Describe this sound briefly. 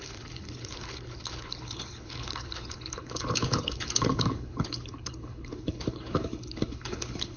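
Cooked fava beans and their broth poured into a skillet of shrimp in broth.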